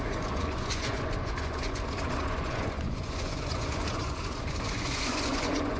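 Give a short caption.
Mountain bike descending a dirt singletrack: a steady rush of wind over the camera microphone with the rumble of knobby tyres on packed dirt and the rattle of the bike over bumps.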